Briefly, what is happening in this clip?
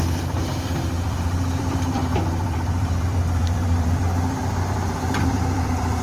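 Hyundai crawler excavator's diesel engine running steadily as the boom swings and the bucket digs, with a few brief knocks.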